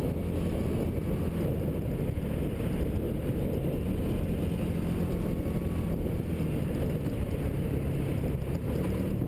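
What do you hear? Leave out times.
Small engine of a mini hotrod running steadily at cruising speed, heard on board, with a constant low drone of engine, road and wind noise and no big revs.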